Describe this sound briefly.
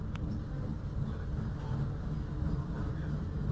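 Bombardier Flexity Outlook tram standing at a stop with its doors open: a steady low hum and rumble.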